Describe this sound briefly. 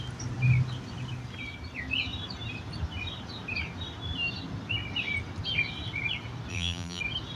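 Wild songbirds chirping and singing continuously.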